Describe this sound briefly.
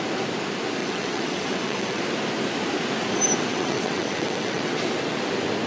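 Steady outdoor city noise: a continuous rumble like distant traffic.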